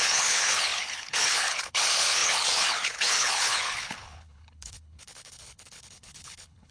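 Corded angle grinder fitted with a wire wheel, scrubbing old gasket material off a steel axle hub flange. Its high whine sags and recovers in pitch as the wheel is pressed into the metal, with two brief breaks. It stops about four seconds in, leaving faint rubbing and handling sounds as the flange is wiped.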